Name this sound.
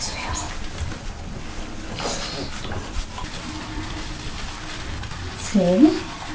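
shower spray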